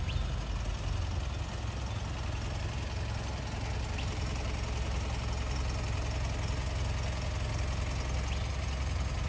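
Car engine idling, a steady low rumble that holds throughout.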